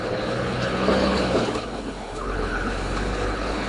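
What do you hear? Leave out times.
Lorry's engine and road noise heard from inside the cab as it drives and picks up speed, the engine note rising slightly.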